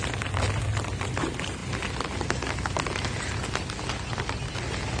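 Rain pattering steadily, a dense even crackle of small drops, over a low steady rumble.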